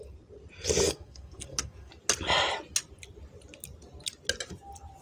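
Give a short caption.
Metal fork and spoon clicking and scraping against a plastic bowl of instant noodles, with many small sharp clicks.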